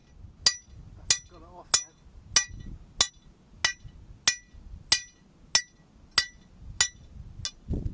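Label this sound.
hammer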